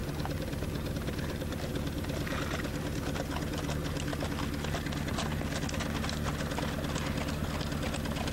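A vintage car engine running steadily at an even speed, without revving, with frequent light clicks and rattles over it.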